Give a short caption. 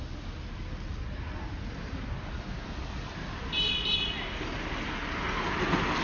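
Street ambience on a tree-lined city road with a steady low traffic rumble.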